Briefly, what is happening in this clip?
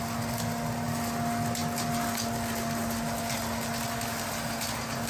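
Toro Ultra electric blower vac in vacuum mode, its motor and impeller whining steadily as it sucks up dry leaves into its bag, with many short clicks and rattles from leaves and sticks going through.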